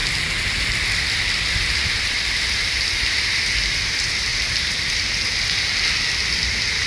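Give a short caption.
Heavy rain pouring steadily onto wet pavement.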